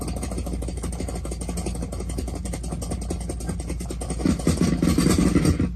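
Beyblade spinning top whirring on a plastic stadium floor with a faint, fast rattle. About four seconds in it starts wobbling and clattering loudly for a second or so as it loses spin, then goes quiet.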